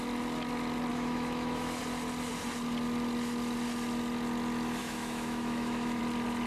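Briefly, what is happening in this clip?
Threshing machine running steadily under load as sheaves of cereal are fed into it: a continuous mechanical drone at an unchanging pitch.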